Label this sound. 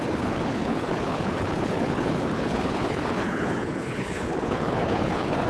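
wind noise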